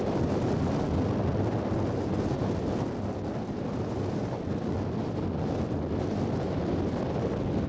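Strong wind buffeting a camera's microphone in a blizzard: a steady, loud rushing noise.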